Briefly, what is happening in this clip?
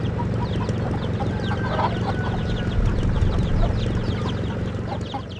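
Chickens clucking.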